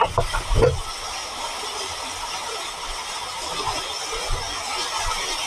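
Steady rush of water flowing along a rock-cut irrigation channel inside a tunnel. A few brief, sharp sounds come in the first second.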